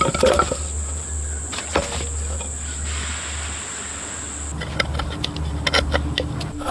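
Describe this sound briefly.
Many sharp knocks and taps of wood being worked, coming in irregular runs and cut off abruptly in places. A steady high insect drone runs behind them for stretches.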